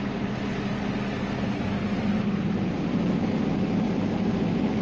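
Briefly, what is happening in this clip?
Tractor engine and grain-cart unloading auger running steadily, heard from inside the cab while shelled corn pours from the auger spout into a truck trailer.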